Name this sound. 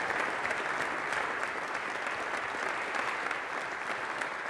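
applause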